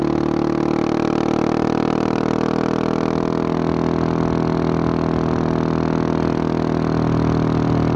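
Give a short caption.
Single-cylinder engine of a 2021 Husqvarna 701 Supermoto with a Wings aftermarket exhaust, running under way at steady road revs.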